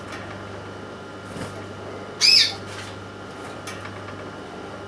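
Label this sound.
bird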